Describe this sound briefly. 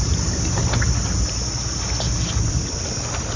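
Wind rumbling on the microphone under a steady high hiss, with a few faint, scattered clicks.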